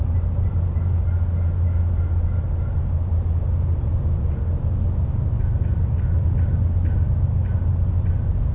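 A steady, loud low rumble, with faint short chirps over it early on and again in the last few seconds.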